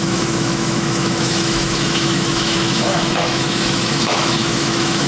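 Food frying in a pan, a steady sizzle with a constant hum holding one tone underneath.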